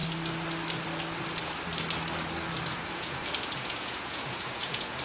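Dense patter of many small crackles, like rain on a surface, with a low hum coming and going beneath it; it cuts off suddenly at the end.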